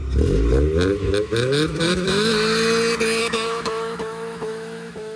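Acura Integra accelerating away hard: the engine revs climb in quick rising sweeps, with a few sharp cracks, then settle into a steady note that fades as the car drives off.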